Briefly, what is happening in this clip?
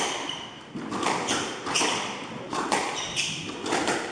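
Squash rally.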